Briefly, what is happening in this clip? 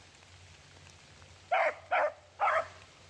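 Young beagle barking in short bursts while trailing a cottontail: three quick barks.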